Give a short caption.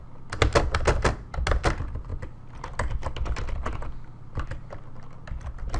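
Typing on a computer keyboard: quick runs of keystrokes in irregular bursts, with short pauses between them.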